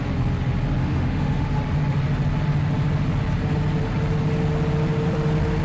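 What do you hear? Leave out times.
Diesel city bus accelerating with a ZF Ecomat 4HP automatic transmission, lock-up clutch engaged, upshifting from first toward third gear. A whine sits over the engine rumble.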